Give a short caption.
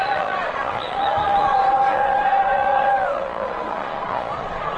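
Concert audience between songs.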